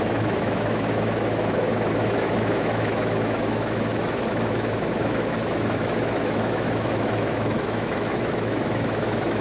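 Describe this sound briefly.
Rescue helicopter hovering low overhead, its rotor and engines running as a loud, steady drone with a thin high whine above it.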